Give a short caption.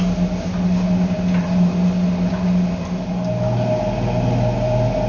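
Electric pottery wheel motor humming steadily as it spins.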